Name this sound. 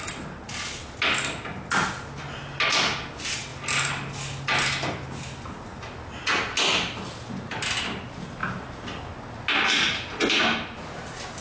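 metal parts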